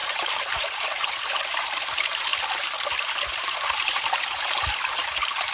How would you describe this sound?
Small Water Spring
creek, nature, spring, water